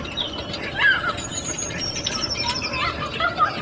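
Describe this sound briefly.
Several birds singing and calling over a quiet outdoor background: scattered short chirps, quick trills and rising and falling whistles.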